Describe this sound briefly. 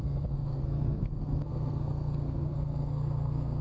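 Honda ATV's single-cylinder four-stroke engine running at a steady cruising speed, its pitch wavering only slightly.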